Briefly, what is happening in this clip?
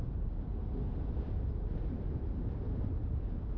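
Car driving along: a steady low rumble of tyre and wind noise.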